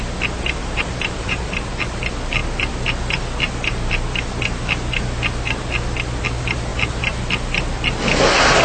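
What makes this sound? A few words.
clock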